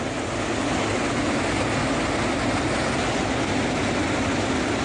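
Steady rushing of a fast, swollen, muddy river in spate, a little louder from about a second in.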